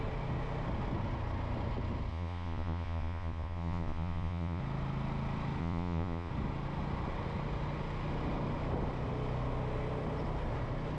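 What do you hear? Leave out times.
Yamaha XSR125's single-cylinder four-stroke engine running at a steady cruise.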